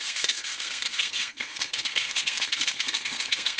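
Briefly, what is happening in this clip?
Sheet of 220-grit sandpaper held in the hand and rubbed quickly back and forth along a walnut rifle stock: a steady scratchy hiss of strokes, a light finishing pass with the grain.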